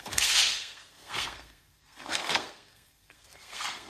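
A karateka's gi swishing sharply with each technique of a kata, four times about a second apart, the first the loudest.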